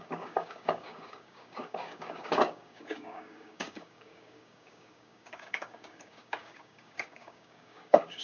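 Scattered clicks and knocks of metal hand tools and a small bench vise being moved about and set down on a workbench, with a quieter pause in the middle.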